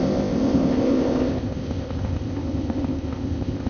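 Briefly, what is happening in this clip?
Sand rail's engine running hard on the dunes, heard from on board with wind rushing past.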